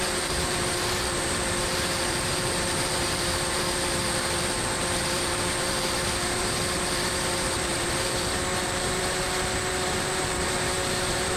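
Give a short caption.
Bixler 2 foam RC plane's electric pusher motor and propeller running at steady throttle, a constant whine with several held tones, heard from its onboard camera over a rush of air.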